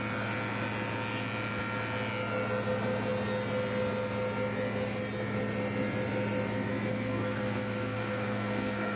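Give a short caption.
Weinig Unimat 23 four-sided planer running with a wet (green) board feeding through its cutter heads: a loud, steady machine noise with a constant whine.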